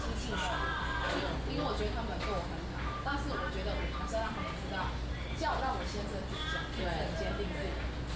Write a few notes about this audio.
In the convenience store inside, Binaural recordings, Sony PCM D50 + Soundman OKM II